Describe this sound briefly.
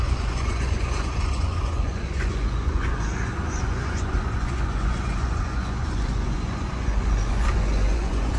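Steady low rumble of road vehicle noise, with a few faint clicks.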